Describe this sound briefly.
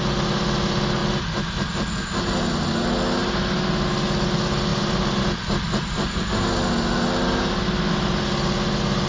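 Heavy truck's diesel engine running steadily.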